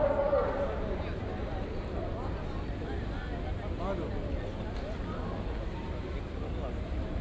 Willy-Brandt-Platz, Essen - square ambience
outside of a cafe at Willy-Brandt-Platz, near main station, Essen
(Sony PCM D50, OKM2)
20 September 2014, 15:10